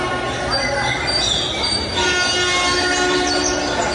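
Loud recorded soundtrack over a hall PA system, with blaring chords of held tones that change to a new chord about halfway through. A brief high squealing tone sounds in the middle.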